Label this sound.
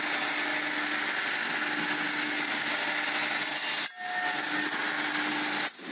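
pipe bending machine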